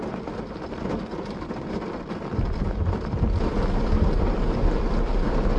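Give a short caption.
Rain on a vehicle's windshield and roof, growing steadily heavier.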